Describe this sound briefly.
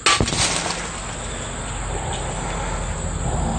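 Insects trilling steadily in one high, even tone.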